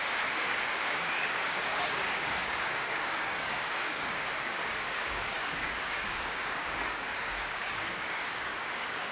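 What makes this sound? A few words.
noise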